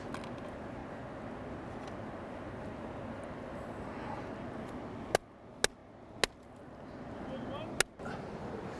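Steady rush of a fast-flowing river. A few sharp clicks and knocks come in the second half.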